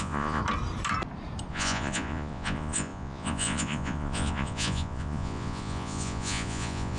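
Blue pipe clamps worked on a glued wooden board: a run of metal clicks and rattles from the clamp jaws and screw handles, then softer handling of the board after about three and a half seconds.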